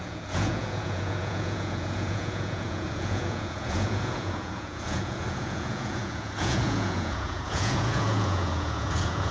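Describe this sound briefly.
The 38,000 cc engine of the world's heaviest motorcycle running loudly and steadily.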